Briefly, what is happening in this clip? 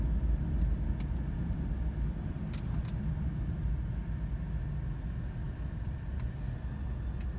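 Car driving through city traffic, heard from inside the cabin: a steady low rumble of engine and tyre noise.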